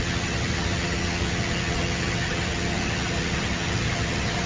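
Steady low hum with an even hiss, unchanging throughout: background room noise with no distinct events.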